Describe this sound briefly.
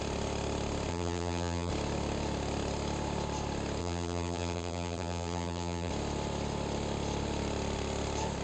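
Minibike engine running at a steady cruise while riding, its note holding nearly constant pitch.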